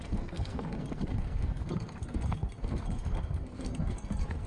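Mountain bike riding fast over a rocky trail: tyres crunching and knocking over loose stones and the bike rattling with each hit, over a constant low rumble.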